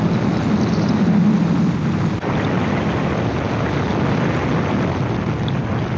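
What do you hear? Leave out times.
Gyroplane engine and pusher propeller running at high power during a go-around climb.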